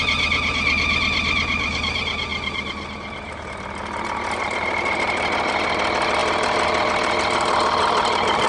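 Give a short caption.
Old semi truck's engine running steadily after being jump-started, with a high whine over it. The alternator belt is slipping and burning on a seized alternator that is not spinning.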